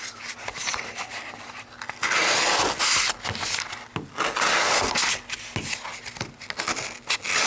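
Folding knife blade sawing through triple-folded corrugated cardboard: scraping, tearing strokes with small clicks, in several pushes.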